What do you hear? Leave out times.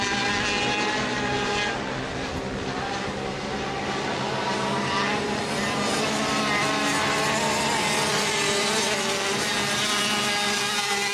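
Several small 65/85cc flat-track racing motorcycles running hard together, their overlapping engine notes rising and falling as the riders work the throttle through the turns.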